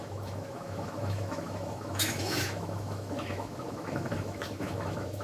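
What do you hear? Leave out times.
Steel ladle and lid clanking against a kadai of chicken curry, with about half a dozen sharp metallic knocks spread through, and softer scraping and stirring between them over a steady low hum.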